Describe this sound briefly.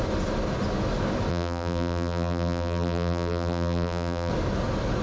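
Steady cockpit noise of an airliner descending to land: airflow rushing over the windscreen and a constant engine hum with a few faint steady tones.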